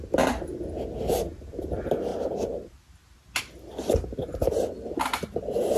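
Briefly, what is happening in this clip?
Handling noise from the camera being moved.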